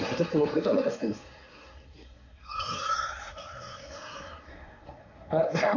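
A woman's high-pitched, drawn-out wailing voice in two long stretches, wavering up and down, followed by a short burst of speech near the end.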